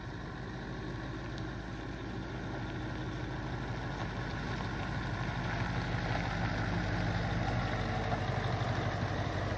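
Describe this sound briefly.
1995 Scania R143HL 6x4 tipper truck's 14-litre V8 diesel running as the truck drives up, passes close by and pulls away.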